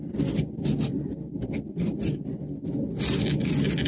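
Crinkling and rustling of a glue-dampened paper towel strip being wrapped and scrunched around a flower stem, with a louder stretch of scrunching about three seconds in.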